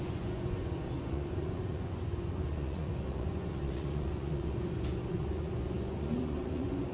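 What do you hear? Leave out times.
Hankyu train's passenger doors sliding shut with a loud hiss and a few knocks, over a steady hum from the train.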